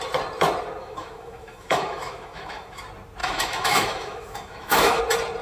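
Metal wire birdcage parts knocking together as the cage is put together: a series of sharp knocks, the loudest about four and a half seconds in, with a short metallic ring after them.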